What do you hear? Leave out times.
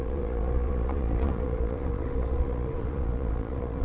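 Off-road vehicle driving slowly down a rough gravel trail, heard from inside the cab: a steady low engine and road rumble with a faint steady hum.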